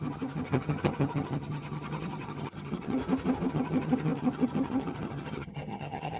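Handsaw cutting into a wooden tenon, with quick, even back-and-forth strokes.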